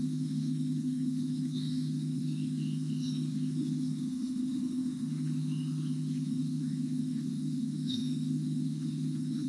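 Outdoor bush soundscape: a steady low hum underneath scattered short, high chirps and calls, at the start, about one and a half seconds in, and about seven and a half seconds in.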